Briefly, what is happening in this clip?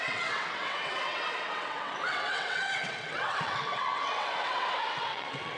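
Volleyball rally on a gym's hardwood court: sharp thuds of the ball being hit and bouncing, under players' shouts and spectators cheering and calling out in repeated swells. It is all heard in a large indoor hall.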